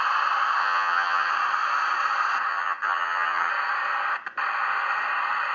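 Steady hiss from the sound decoder of a Bachmann B1 class OO gauge model steam locomotive as it runs. The sound cuts out for an instant three times.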